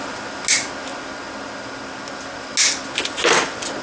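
Sharp clicks of small hobby side cutters being worked and handled: one crisp snip a little under a second in, then a quick cluster of clicks from about three seconds on as the cutters are handled and set down.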